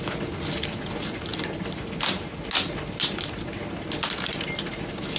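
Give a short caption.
Thin plastic wrapping crinkling and tearing as it is peeled by hand off a small plastic toy ball, in irregular crackles.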